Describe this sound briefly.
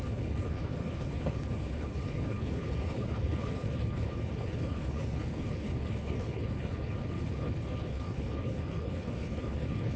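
Airliner cabin noise during descent: a steady low rush of engine and airflow heard from inside the cabin, with a faint steady high whine over it.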